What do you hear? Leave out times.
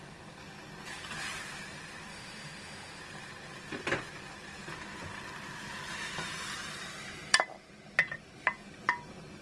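Kitchen cooking sounds around an earthenware pot on a gas stove.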